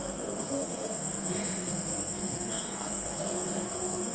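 Cricket chirping in a steady, high, finely pulsing trill.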